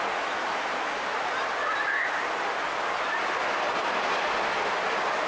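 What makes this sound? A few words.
ocean surf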